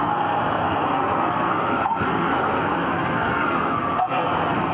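A police siren wailing, its pitch sliding slowly down, up and down again, over a steady noisy background. The sound cuts out for an instant twice.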